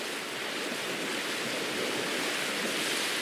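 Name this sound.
ocean waves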